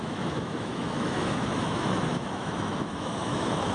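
Wind buffeting the microphone of a moving camera: a steady, rough, low rumble with no distinct events.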